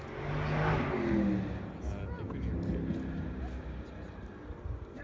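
A car passing by: its noise swells and fades over about two seconds, with its engine pitch falling as it goes past. A low rumble of traffic carries on after it.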